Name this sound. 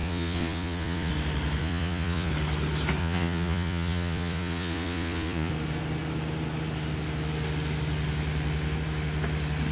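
excavator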